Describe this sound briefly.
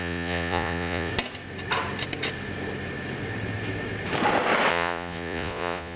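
Moulding sand scraped and rubbed by hand in a metal casting flask, with scattered knocks and clatter as the flask and a flat metal plate laid on it are handled on the bench.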